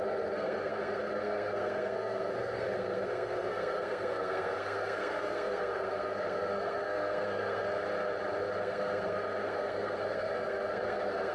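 Quadcopter drone's motors and propellers whirring steadily, picked up close by the drone's own on-board camera.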